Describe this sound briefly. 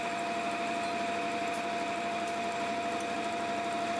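Abene VHF-3 milling machine face-milling a steel block with a face mill carrying Seco RPHT 1204 round inserts, taking a 2 mm deep cut at 720 rpm and 600 mm/min with 2.1 kW on the spindle. The cut is a steady, loud grinding hash with a clear ringing tone.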